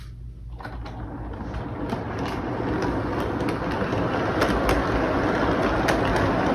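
Model train running on its track as it approaches, its wheel and motor noise growing steadily louder from about half a second in, with light clicks from the track.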